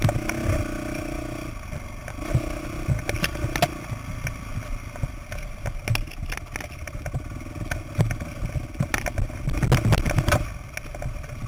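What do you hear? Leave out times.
Dirt bike engine running at low revs on a rocky downhill trail.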